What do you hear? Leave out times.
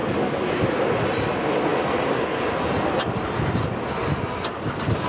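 A long freight train of closed wagons passing over a level crossing at speed: a steady rolling rush with wheels clattering over the rail joints.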